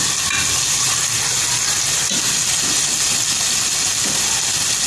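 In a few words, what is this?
frying food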